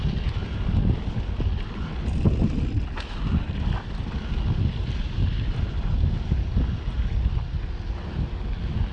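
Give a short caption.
Wind buffeting the microphone during a mountain bike ride on a dirt trail, steady throughout, with scattered small knocks and rattles from the bike.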